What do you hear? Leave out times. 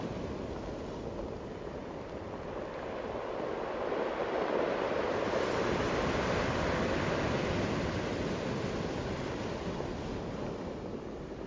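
Ocean surf breaking and washing in.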